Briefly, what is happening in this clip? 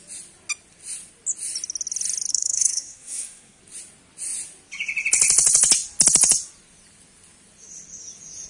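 Caged rambatan doraemon songbird singing.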